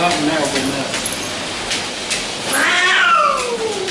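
A cat meowing: one long meow, falling in pitch, about three seconds in.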